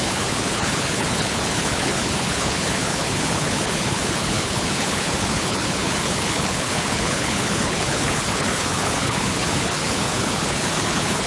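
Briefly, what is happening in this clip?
A large waterfall and its rapids in full flow: a loud, steady rush of white water with a deep rumble underneath.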